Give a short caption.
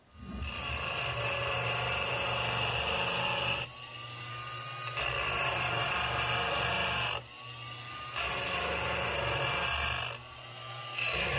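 Angle grinder with an abrasive cut-off disc cutting through a stainless steel knife blade, a steady grinding run that dips and speeds back up a few times.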